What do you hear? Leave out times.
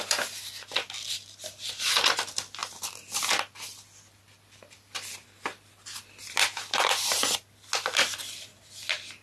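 A sheet of paper being folded and creased by hand into a paper airplane: faint, irregular rustling and crinkling, with a few sharper creasing strokes.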